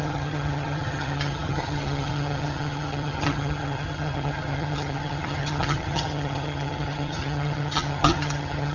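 Hot-air rework gun blowing steadily at the resin that holds a detector's failed speaker, a plain even rush with a low hum under it. A few sharp clicks of a metal pick prying at the plastic housing break through, the loudest near the end.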